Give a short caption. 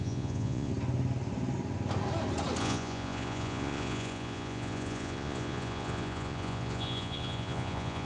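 Mahindra Arjun Ultra-1 555 DI tractor's four-cylinder diesel engine running as the tractor pulls away.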